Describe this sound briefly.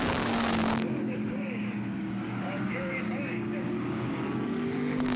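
A field of modified race cars running laps of a short oval, the engine notes rising and falling as they go through the turns and down the straights.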